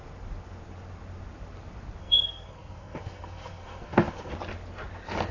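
A few sharp knocks and rustles of handling close to the microphone as the package and webcam setup are moved, the loudest about three and a half seconds in, over a steady low electrical hum. A short, high beep sounds once about two seconds in.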